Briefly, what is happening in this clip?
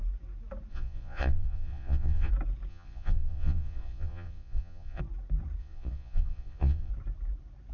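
Muffled knocks and bumps on a small boat and splashing water as a kingfish is fought at the side and hauled aboard, over a constant low rumble, all heard through a waterproof camera case.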